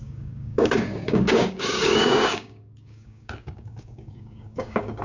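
Power drill driving a 5/16 socket on a bolt of a lawn mower, to take the bolt out. It is triggered in a few short bursts about half a second in, then spins steadily for about a second with a rising whine, and gives more short bursts near the end.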